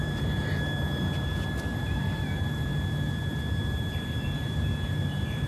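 A steady low hum under a constant high-pitched whine, unchanging throughout, with a few faint chirps in the middle.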